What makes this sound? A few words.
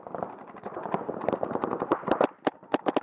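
paintball marker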